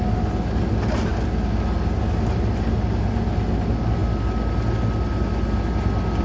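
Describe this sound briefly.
Diesel locomotive running along the track, heard from inside its cab.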